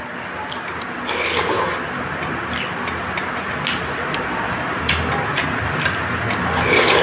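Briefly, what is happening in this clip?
A metal spoon scraping and clinking against a ceramic soup bowl while noodle soup is eaten, with softer eating sounds between, over a steady background hiss.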